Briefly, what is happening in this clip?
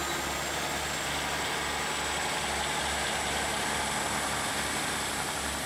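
Class 150 Sprinter diesel multiple unit pulling away.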